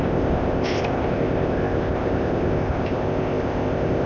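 Steady din of a crowded exhibition hall: many visitors talking at once, blurred into a low rumbling hubbub by the hall's echo, with a brief sharp sound about a second in.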